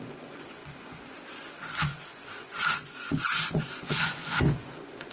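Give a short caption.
Sharpened billhook blade slicing through a crisp apple, each cut a short crunching tear, with several sharp knocks as the blade comes through onto the wooden log block beneath.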